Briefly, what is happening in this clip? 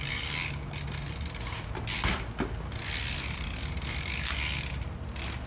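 BMX bike's rear hub ratcheting as the rider coasts and spins the cranks backward for a crank flip, with a few sharp knocks from the bike.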